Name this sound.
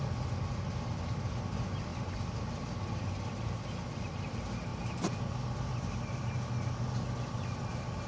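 turkey poults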